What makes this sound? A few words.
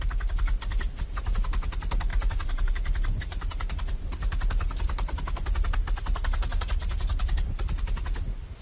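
felting needle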